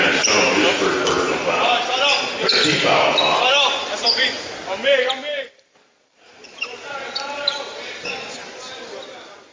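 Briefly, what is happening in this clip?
Basketball game sound in an arena: a ball bouncing on the hardwood court amid crowd chatter.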